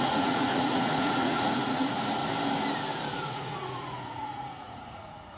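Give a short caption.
Central vacuum power unit motor running at full speed with a steady high whine.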